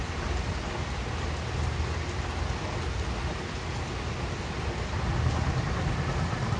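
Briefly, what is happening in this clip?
Steady rainfall, an even hiss of drops falling on surfaces.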